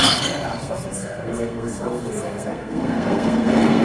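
A single sharp clink, like glass being struck, about a tenth of a second in, ringing briefly, over a low murmur of audience chatter. A steady low note sounds near the end.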